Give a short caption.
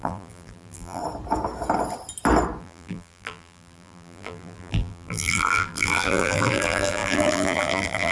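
Sodium thiosulfate solution poured from a bottle into a tall plastic measuring cylinder. A few handling knocks come first.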